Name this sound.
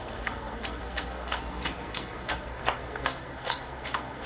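screwdriver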